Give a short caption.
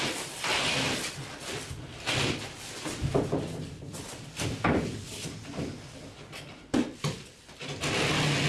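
Sheets of gypsum drywall being handled: the boards scrape and rub against the wall panels and the concrete floor, with irregular knocks and bumps as they are set down and picked up.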